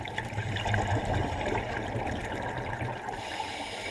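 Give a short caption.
Scuba regulator breathing heard underwater.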